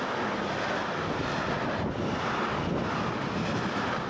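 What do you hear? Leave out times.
Container freight train approaching and passing at speed close by.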